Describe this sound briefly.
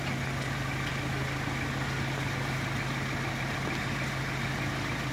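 A vehicle engine idling close by, a steady low hum that does not change, over an even hiss of noise.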